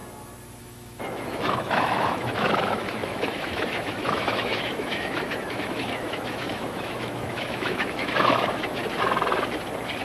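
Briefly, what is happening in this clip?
Outdoor river ambience: a steady rush of flowing water.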